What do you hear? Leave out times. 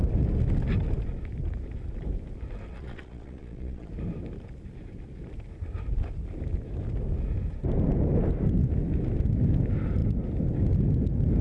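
Mountain bike riding fast down a dirt forest trail: a heavy wind rush on the microphone over the tyres rolling on dirt, with scattered knocks and rattles.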